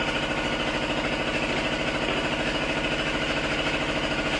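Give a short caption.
An engine running steadily and loudly, with a fast, even knocking beat.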